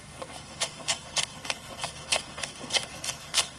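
Kitchen knife chopping pandan leaves on a wooden cutting board: quick, even knocks at about four a second, with one louder knock near the end.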